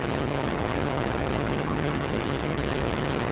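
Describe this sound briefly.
MZ TS 125's two-stroke single-cylinder engine running at a steady cruising speed, under heavy wind rushing over the microphone.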